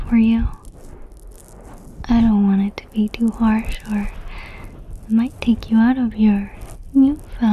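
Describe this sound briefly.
A woman's voice speaking softly and close to the microphone, in short phrases with brief pauses.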